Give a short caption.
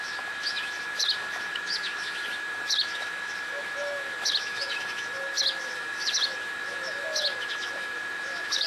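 Small birds chirping.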